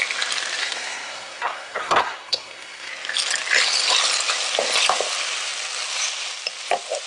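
Shredded chicken, onions, chilies and freshly added chopped garlic frying in hot oil in a pot, sizzling steadily while a wooden spatula stirs and scrapes through them. Scattered clicks, with one sharp knock about two seconds in.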